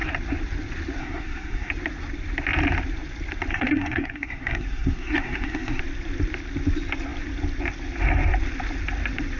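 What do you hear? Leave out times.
Water rushing and splashing along the hull of a sailboat heeled and moving fast, with spray at the bow.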